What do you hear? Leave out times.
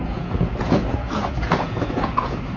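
Cardboard packaging being handled and opened: a camera's retail box slid out of its printed sleeve and its flaps opened, with scattered knocks and rustles.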